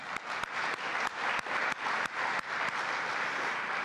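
Audience applauding, with many sharp individual claps standing out over a dense patter of clapping.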